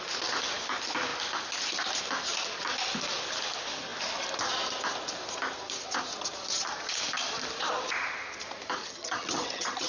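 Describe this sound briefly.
Table tennis rallies: the celluloid ball clicking off the rackets and bouncing on the table in quick back-and-forth runs of strokes, with short pauses between points.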